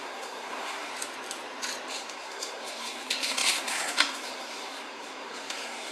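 Screwdriver tip scraping and clicking against the edge of a GM 10-bolt rear axle's stamped-steel differential cover as it is pried loose from the housing, with a cluster of quick metal scrapes about three to four seconds in.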